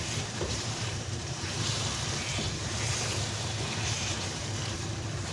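Chicken curry with fried bitter gourd and onions sizzling softly in a nonstick pan as it is stirred with a wooden spatula. The sizzle swells and fades, with a faint click near the start.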